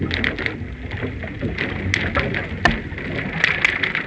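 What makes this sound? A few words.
underwater bubbles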